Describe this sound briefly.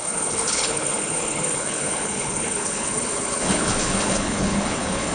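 Bathtub faucet turned on, a stream of water running from the spout and splashing onto the bottom of the tub as it starts to fill.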